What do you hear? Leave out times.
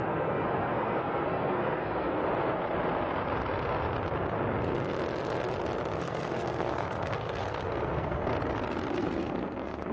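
Delta II rocket's main engine and solid rocket boosters in the ascent just after liftoff.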